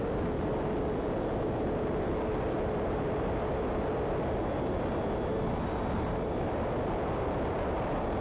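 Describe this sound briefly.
Sportbike engine pulling hard through the gears at full throttle.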